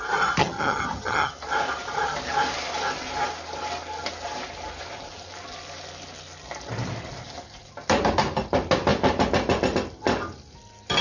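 Wooden spoon stirring and scraping beef stew in a stainless steel saucepan, with metal clinks of the pan and lid. A run of fast, even scraping strokes comes about two-thirds of the way through, and the lid clatters back onto the pan near the end.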